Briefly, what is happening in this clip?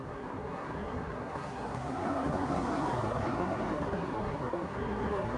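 Small waves breaking and washing over a stony beach.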